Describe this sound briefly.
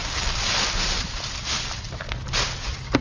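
Dry fallen leaves crunching and rustling under someone kneeling and shifting about, swelling and easing off, with a few sharp knocks along the way.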